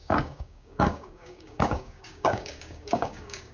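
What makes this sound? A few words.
high heels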